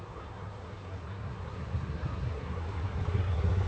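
A distant Hitachi diesel-electric locomotive hauling a train on the approach, its low engine rumble growing steadily louder as it nears.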